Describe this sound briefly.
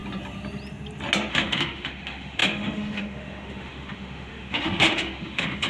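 Hyundai 245 long-boom excavator's diesel engine running steadily.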